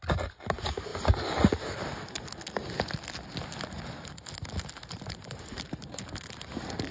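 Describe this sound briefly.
Crinkling and rustling of a paper towel wrapping and a plastic specimen bag being handled right against the phone, with fingers rubbing over the microphone. It comes in stretches with a couple of short pauses.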